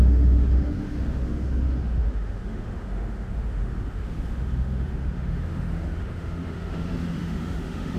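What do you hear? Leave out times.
Road traffic: passing vehicles make a steady low rumble.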